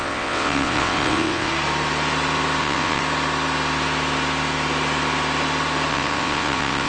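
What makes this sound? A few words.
car engine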